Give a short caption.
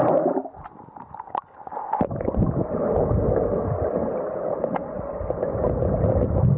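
Muffled underwater noise picked up by a submerged camera.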